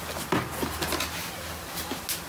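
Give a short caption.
Sneakers being handled and set down on a cardboard shoebox: scattered light knocks and rubbing.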